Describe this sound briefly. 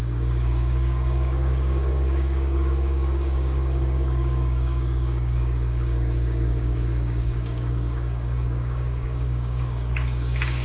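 A car driving along a paved road, heard from inside the cabin: a steady low engine and road drone.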